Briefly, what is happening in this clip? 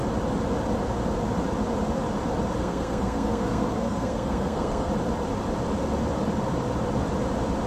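Steady road and engine noise of a car cruising at an even speed on a smooth multi-lane road.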